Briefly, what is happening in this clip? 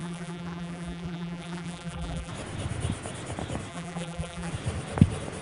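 Graphite pencil sketching on drawing paper: faint, quick scratching strokes repeated many times.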